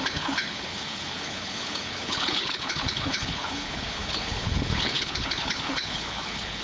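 Small lawnmower engine being cranked over by an electric starter without catching. Its gasoline line is clamped off and the hydrogen gas from the HHO generator has not yet reached the carburetor through the long hose.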